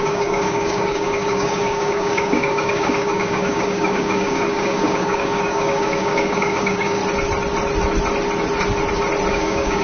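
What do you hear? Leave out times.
Steady background hum with a constant tone over even hiss, unchanging throughout.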